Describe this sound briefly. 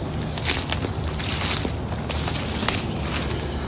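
Footsteps crunching through dry leaf litter on a forest floor, irregular steps throughout, over a steady high-pitched insect chorus.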